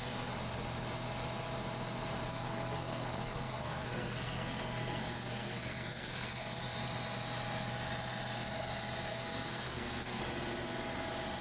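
Neato Robotics XV11 robot vacuum running on carpet, its vacuum motor giving a steady whir: a low hum under an even, high hiss.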